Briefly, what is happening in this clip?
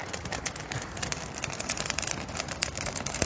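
Campfire crackling, with many small irregular pops and snaps.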